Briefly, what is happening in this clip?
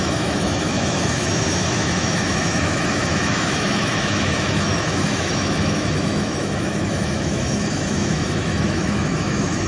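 Boeing 737 jet engines running at taxi power: a steady rushing sound with a high whine on top.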